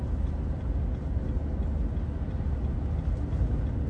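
Steady low rumble of road and engine noise inside the cab of a 2017 Peugeot Boxer-based motorhome cruising at motorway speed.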